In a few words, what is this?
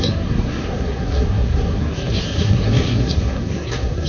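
chicken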